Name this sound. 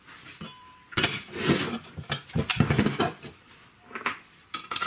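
metal filing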